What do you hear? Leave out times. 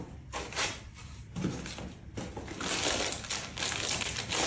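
Packing being handled in a wooden shipping crate.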